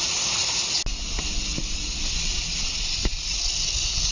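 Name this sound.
hiss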